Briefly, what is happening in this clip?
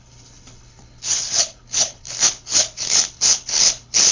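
A plastic fashion doll rubbing and scraping against the camera's microphone.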